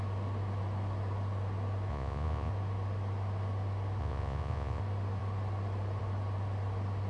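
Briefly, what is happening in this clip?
Steady cockpit drone of an ATR 72-600 in flight on descent: the PW127M turboprops and six-bladed propellers give a strong, unbroken low hum over an even rushing hiss of airflow.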